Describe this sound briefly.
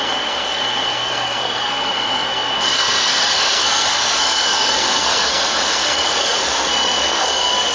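Freight train with two diesel locomotives moving slowly.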